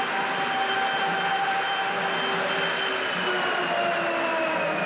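CNC router's spindle motor running while the machine works through a program: a loud steady rushing noise with a high whine that sinks slightly in pitch about three seconds in.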